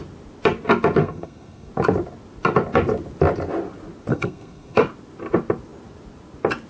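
Phillips screwdriver firming down the coarse-thread screws of a CPU cooler's metal mounting plate into the motherboard backplate: irregular short clicks and scrapes of the driver in the screw heads, with light knocks as the board is steadied.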